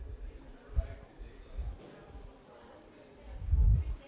Speech > Conversation / Crowd
the floor sounds
floor, poeple, talking